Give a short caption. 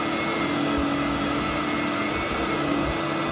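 A 1993 Numatic Henry HVR200 cylinder vacuum cleaner running steadily with an electric power head, vacuuming dirt from carpet: an even motor hum with a steady tone.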